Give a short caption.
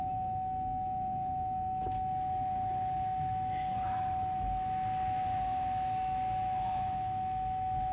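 Ford Everest's parking-sensor warning: rapid beeps run together into one continuous high beep.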